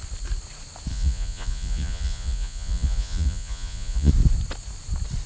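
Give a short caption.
Steady high-pitched insect chirring over a faint low rumble.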